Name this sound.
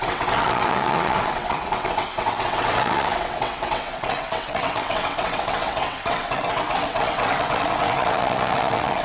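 motorcycle engine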